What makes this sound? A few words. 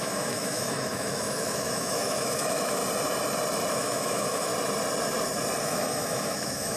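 blowtorch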